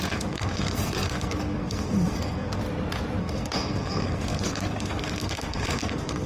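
A clear plastic piping bag crinkling as a spatula scrapes thick chocolate batter from a stainless steel bowl into it, with scattered small clicks and taps and one sharper click about halfway through. A faint steady hum runs underneath.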